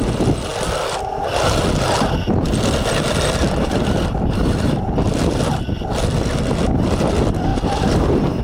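Heavy wind buffeting the microphone over the running drive and tracks of a 1:16 scale Taigen RC tank grinding up a muddy bank.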